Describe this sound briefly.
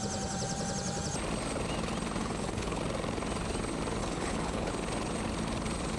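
Helicopter running on the ground with its four-blade main rotor turning: a steady, loud rotor and engine drone.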